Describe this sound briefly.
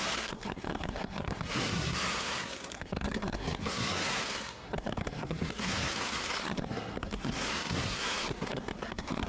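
Fireworks display: a rapid barrage of aerial shells launching and bursting, with dense hissing and crackling.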